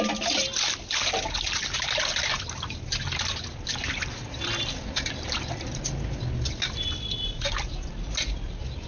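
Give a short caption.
Water splashing and sloshing in a steel bowl as cut magur catfish pieces are rinsed by hand.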